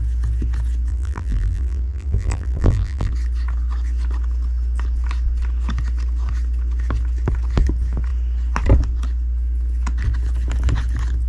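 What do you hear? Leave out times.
Fingertip rubbing toothpaste over a diving mask's lens to strip the manufacturer's film: soft scratchy rubbing and small handling clicks from the mask.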